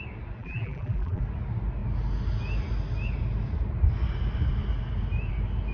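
A bird calling in pairs of short chirps, three pairs in all, over a low steady rumble.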